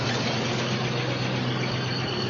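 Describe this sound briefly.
Pickup-based tow truck driving up and turning in close by: steady engine and tyre noise.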